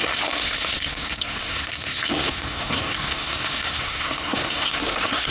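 Potato sticks dropped into hot oil in a kadai, sizzling loudly with a steady crackle of small pops. The sizzle starts suddenly as the potatoes hit the oil.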